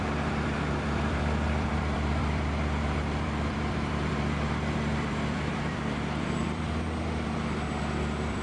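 Heavy-haul truck's diesel engine running steadily under load, a low even hum with a faint hiss over it, as it pulls a multi-axle heavy-load trailer slowly round a tight bend.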